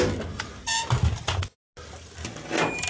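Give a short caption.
Sharp clicks, knocks and small metallic rattles of a screwdriver against the furnace's sheet-metal parts while a high limit switch is fitted and screwed in place. The sounds come in irregular clusters with short pauses between them.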